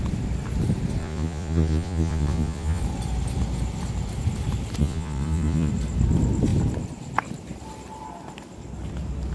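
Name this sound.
footsteps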